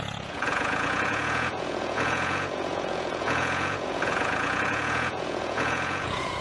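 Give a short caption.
Tractor engine running steadily.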